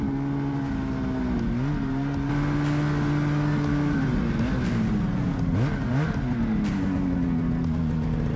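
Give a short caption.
Two-stroke Polaris mountain snowmobile engine running under throttle in deep snow.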